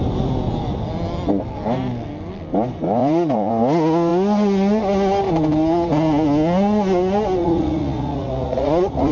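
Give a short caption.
2011 KTM 150 XC's two-stroke single-cylinder engine heard from on board while riding, revving up and dropping back again and again as the rider works the throttle through the gears.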